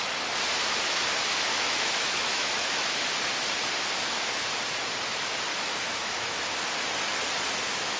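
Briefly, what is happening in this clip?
Wind rushing through trees.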